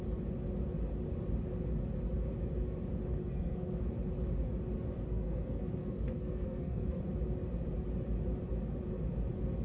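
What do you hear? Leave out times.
Airliner's jet engines running at low power, heard inside the cabin: a steady rumble with a steady hum over it.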